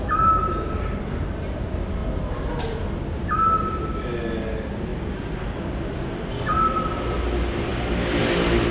Via De Fin, Trieste, Italy - night ambience, owl
night ambience
(SD702, AT BP4025)
7 September